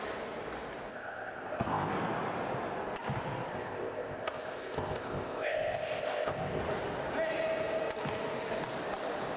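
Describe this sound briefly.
Badminton being played in a large sports hall: repeated sharp racket hits on the shuttlecock and thuds of players' shoes on the wooden court, over steady background chatter of onlookers.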